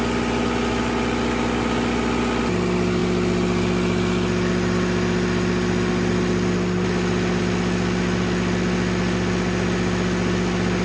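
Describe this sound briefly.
Standby generator engine (MTU Onsite Energy) running steadily under load from a load bank: a loud, even drone.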